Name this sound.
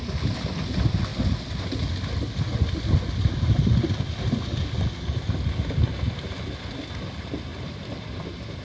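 wind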